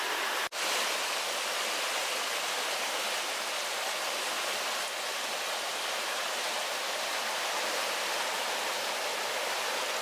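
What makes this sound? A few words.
stream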